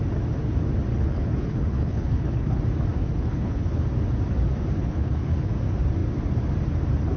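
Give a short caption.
Steady low rumble of a Boeing 787-9 airliner in flight, heard from on board: engine and airflow noise, even throughout with no changes.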